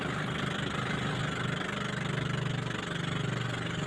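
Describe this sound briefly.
Motorboat engine running steadily with a rapid low pulse as the boat travels over open water.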